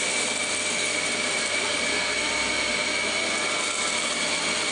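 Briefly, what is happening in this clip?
A few knocks and clicks as the Dyson DC11's cyclone bin is handled.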